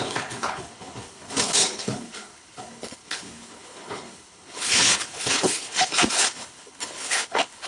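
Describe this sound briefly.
Handling noises: scattered short knocks, clicks and clatters with quieter rustling between, as a metal pedal bin with its lid and a plastic contour gauge are moved and pressed into place.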